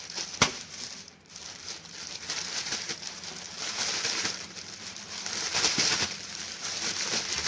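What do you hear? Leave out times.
Plastic courier mailer and plastic wrapping crinkling as hands tear and pull them open.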